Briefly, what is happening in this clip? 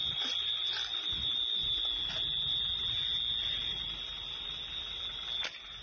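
An alarm sounds one steady, unbroken high-pitched tone over a low rumbling noise.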